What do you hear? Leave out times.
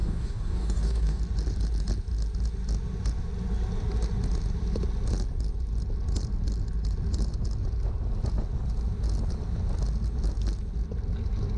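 Loud, steady wind rush and road rumble on the GoPro's microphone of a racing bicycle at speed, with frequent short clicks and rattles.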